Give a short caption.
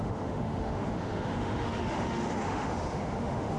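Steady wind and road rumble from riding an electric bike along a street, with cars swelling past a few times.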